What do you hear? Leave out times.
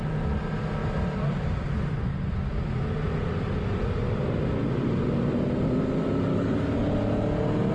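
Aprilia Tuono V4 Factory's V4 engine running at road speed, heard from on board.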